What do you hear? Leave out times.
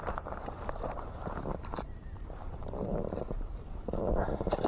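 Water sloshing and splashing as a hooked pike fights at the surface beside a float tube.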